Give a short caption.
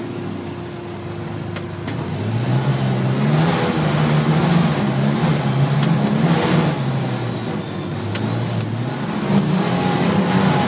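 Off-road vehicle's engine under way, revving up and dropping back again over and over, its pitch climbing in steps within each pull.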